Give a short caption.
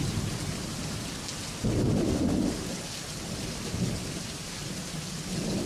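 Steady rain with rolling thunder.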